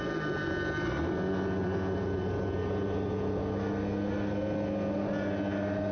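Small two-stroke Goped scooter engine running under way, loud and close. Its pitch dips about half a second in, then climbs steadily through the second half as the scooter speeds up.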